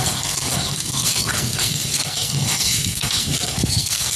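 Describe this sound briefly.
Charcoal fire in a clay jar oven crackling under a roasting duck.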